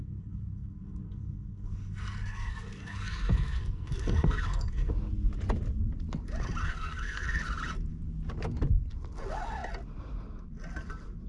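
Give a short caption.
Steady low hum of a small motor, with two stretches of hissing noise and a few sharp knocks.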